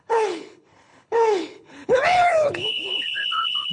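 A man's comic cries of pain, four short wails that each fall in pitch. About three seconds in, a steady high whistle tone starts and holds to the end.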